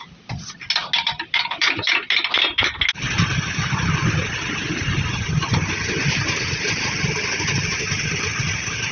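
Sharp metal taps and clinks of steel tools worked against a pickup's front wheel hub during a wheel-bearing job, coming quickly for about three seconds. Then a steady mechanical running noise with a low rumble sets in and holds.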